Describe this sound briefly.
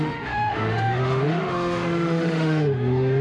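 Drift car engine held high in the revs, its pitch rising and falling again and again as the throttle is worked, with tyres screeching under sustained wheelspin.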